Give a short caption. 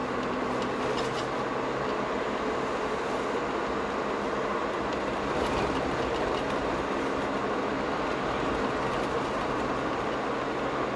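Steady road and tyre noise heard inside a moving car's cabin, with a few light knocks from the road surface.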